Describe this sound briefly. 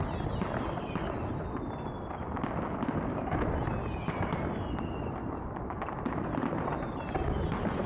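Fireworks display going off: a dense, continuous run of bangs and crackling bursts, with short falling whistles recurring throughout.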